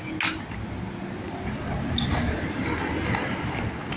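A skateboard set down on a concrete path: one sharp clack about half a second in, then a fainter click a couple of seconds later over a faint low rumble.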